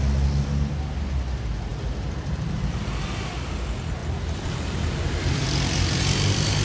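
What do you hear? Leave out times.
A low, steady rumble of street traffic mixed with the jet engines of an airliner climbing out overhead.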